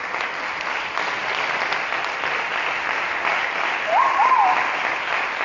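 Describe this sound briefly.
A concert audience applauding steadily.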